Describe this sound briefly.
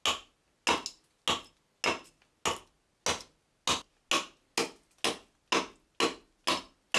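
Dense scraping and rubbing on the rough, bark-covered end of a carob log.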